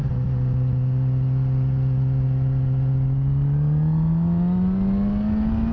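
2007 Suzuki GSX-R 750 sport bike's inline-four engine under way, heard from the rider's seat: an even note at steady throttle, then revving higher in gear about three and a half seconds in as the bike accelerates.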